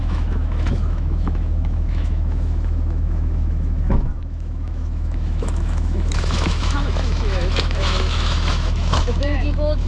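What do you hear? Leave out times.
Chatter of people talking, over a steady low rumble.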